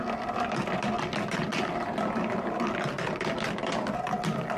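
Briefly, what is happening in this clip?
Several plastic balls rolling down plastic rain-gutter chutes and TrixTrack curved tracks. The rolling is a continuous rumble, full of rapid clicks and clatters as the balls knock against each other and the track. It starts suddenly as the balls are let go.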